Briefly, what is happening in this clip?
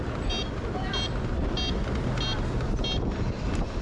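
City traffic and road rumble from a car driving slowly through busy streets.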